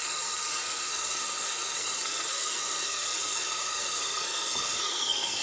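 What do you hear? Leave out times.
Brazing torch flame running with a steady hiss and a whistling tone that shifts in pitch a few times, as it heats a brazed joint until the braze flows to unsweat the TXV's small tube from the big tube.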